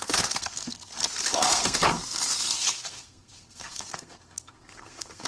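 Plastic shrink wrap crinkling and tearing as it is pulled off a sealed trading-card box, loudest in the first half, then lighter crackles and rustles.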